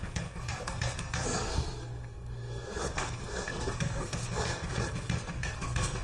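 A small hand saw cutting PVC: a saw blade rasping back and forth through the fitting glued inside a plastic drain pipe, in quick, uneven strokes.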